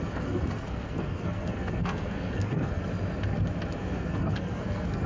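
Steady rumble of a car's running engine and wind, heard from inside the vehicle, with a few short knocks scattered through it.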